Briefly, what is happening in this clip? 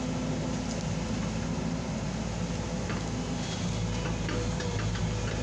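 Foton crawler excavator's diesel engine running steadily under hydraulic load as the boom swings and the bucket reaches out.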